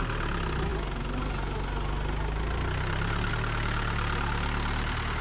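Mahindra 475 DI tractor's four-cylinder diesel engine running steadily under load as it pulls a loaded trailer up a slope of loose earth.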